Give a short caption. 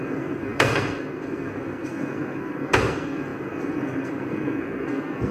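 Wooden kitchen wall cabinet being opened and shut and jars taken down.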